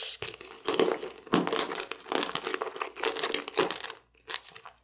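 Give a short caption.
Close-up crunching and chewing of a hard candy: repeated crisp cracks and crunches in quick runs, with short pauses between bites.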